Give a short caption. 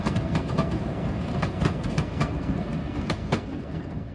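Vintage passenger coaches rolling past behind a GWR 4-6-0 steam locomotive, wheels clicking rapidly over the rail joints.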